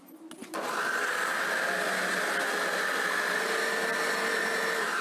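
Food processor running, pureeing ripe mango pulp. The motor starts about a second in, runs steadily for about four seconds, then cuts off.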